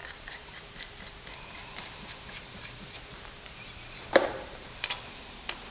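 Light metallic clicks and ticks of a steel jaw being bolted onto a Kurt milling vise, with one sharp clank about four seconds in and two lighter clicks just after.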